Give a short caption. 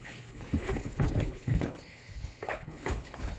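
A rubber snowmobile track being pulled out of its cardboard box by hand.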